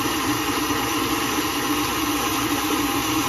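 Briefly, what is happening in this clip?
KitchenAid Deluxe tilt-head stand mixer running, its beater mixing an egg into creamed butter and brown sugar.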